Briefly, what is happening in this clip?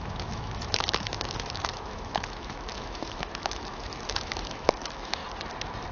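Irregular crackling and sharp clicks close to the microphone, over a faint steady low rumble.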